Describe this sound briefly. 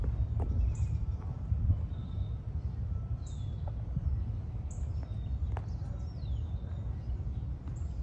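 Small birds chirping over a steady low rumble.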